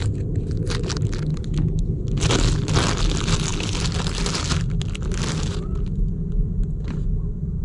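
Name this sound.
plastic bag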